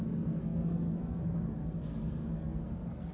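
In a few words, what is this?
drone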